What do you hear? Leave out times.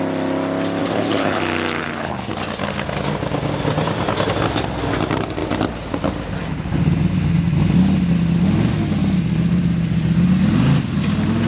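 Formula Offroad hill-climb buggy's high-powered engine revving hard up a steep slope.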